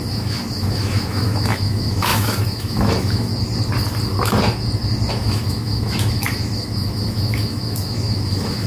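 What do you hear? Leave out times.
A white spatula stirring thick curry in a non-stick wok, with scattered short knocks and scrapes against the pan. Under it runs a continuous high, finely pulsing trill and a low steady hum.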